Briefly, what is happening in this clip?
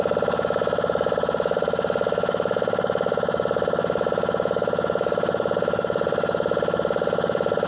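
Motor of a small open boat running steadily under way, a fast, even pulsing engine note.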